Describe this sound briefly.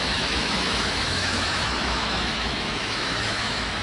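Steady rushing hiss of city traffic on rain-soaked streets, with car and bus tyres on wet asphalt mixed with rain.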